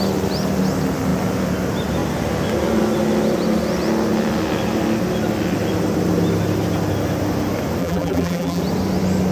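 Open-air ambience dominated by a low, steady engine drone from some distance, its pitch shifting slightly, with a few short high bird chirps over it.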